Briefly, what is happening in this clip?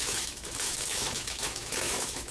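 Clear plastic sleeve of sample vinyl and cardstock sheets being handled and opened: a series of crinkles and rustles.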